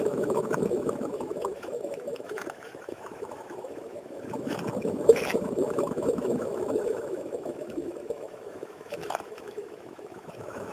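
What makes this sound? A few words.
water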